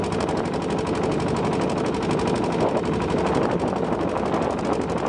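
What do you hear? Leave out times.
Motorised wooden country boat's engine running under way, a rapid, even knocking beat.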